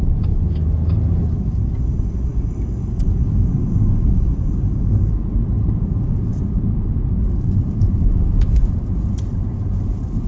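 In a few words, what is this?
car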